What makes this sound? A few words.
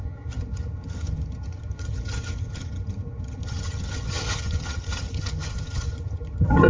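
plastic bag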